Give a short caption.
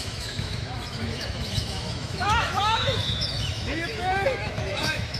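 Basketball game sounds in a large gym: a ball bouncing on the hardwood floor amid the shouts and chatter of players and spectators, with voices rising at several moments.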